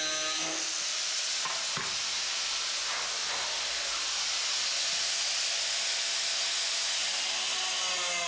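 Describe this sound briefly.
Handheld angle grinder cutting the edge of a ceramic floor tile: a steady grinding hiss over the motor's whine, which slides down in pitch as the blade is pressed into the tile. The cut runs in two long passes.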